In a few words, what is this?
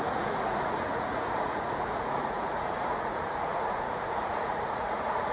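train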